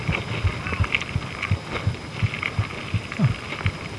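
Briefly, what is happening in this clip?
Gravel bike rolling over rough dirt trail.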